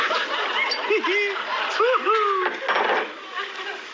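Studio audience laughing, many voices at once with individual laughs rising and falling; the laughter dies down about three seconds in.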